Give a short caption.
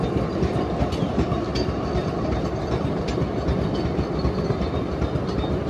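A long rake of loaded sugarcane bins on a two-foot-gauge cane tramway rolling past close by. The steel wheels keep up a steady rumble and clatter on the rails, with many scattered clicks.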